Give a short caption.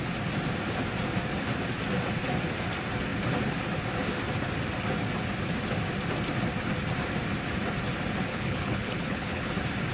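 Steady rain falling, an even unbroken hiss with no distinct drops or thunder standing out.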